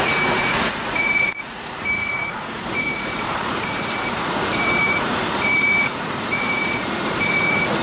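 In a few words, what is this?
truck beeper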